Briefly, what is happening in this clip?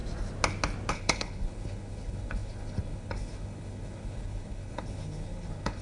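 Chalk writing on a chalkboard.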